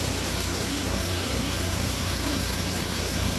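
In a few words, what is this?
engine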